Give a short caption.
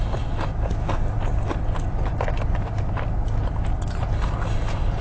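Close-miked chewing and biting of food, with many small mouth clicks, over a steady low hum.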